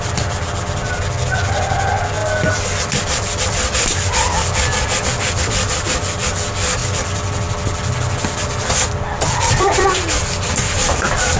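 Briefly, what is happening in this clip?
Hand-sanding plywood with sandpaper: a long run of quick, scratchy back-and-forth strokes, with a few sharper taps.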